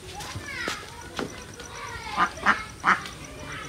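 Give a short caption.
Domestic ducks quacking.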